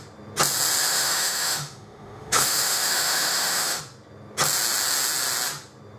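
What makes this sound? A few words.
MIG welder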